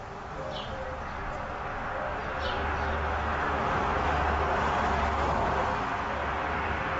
Rijeka, Neverin
world listening day
Rijeka, Croatia, July 2010